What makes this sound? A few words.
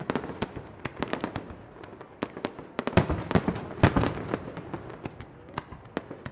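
fireworks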